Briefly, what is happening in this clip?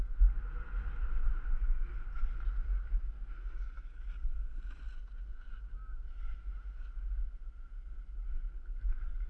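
Wind buffeting the microphone of a camera carried by a skier moving down a piste, with a steady thin whistle and the hiss of skis on snow that swells and fades with the turns.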